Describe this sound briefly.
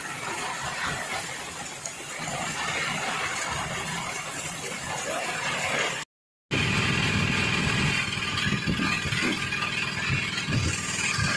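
Wind and rough sea washing against a small fishing boat.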